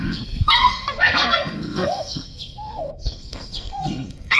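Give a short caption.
Two puppies play-fighting, yelping and yapping in short high-pitched cries that come in several flurries.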